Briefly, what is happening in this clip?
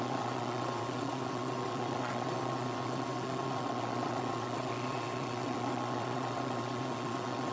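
Benchtop milling machine running steadily with its motor humming.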